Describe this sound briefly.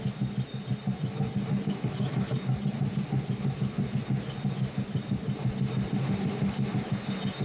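Kurouchi gyuto knife blade being sharpened by hand on a wet Mikawa Shiro Koma Nagura natural whetstone.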